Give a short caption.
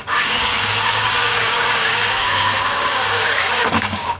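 Cordless drill driving a 1.5-inch hole saw through the wall of a plastic 5-gallon bucket.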